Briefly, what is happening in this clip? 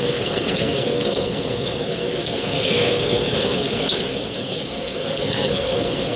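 Stuffed chicken breasts sizzling in a cast iron pan as they are laid in to sear: a steady hiss with scattered crackles. The pan is not as hot as it should be, so the sizzle is fairly mild.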